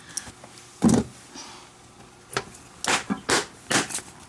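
Sharp smacks on a leather baseball glove, a Wilson A2K, as the freshly relaced glove is worked by hand: one loud smack about a second in, then a run of quicker strikes, about two a second, near the end.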